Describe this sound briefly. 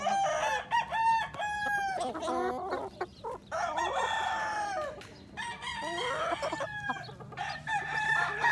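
Gamefowl roosters crowing one after another, about a dozen crows in all, some overlapping.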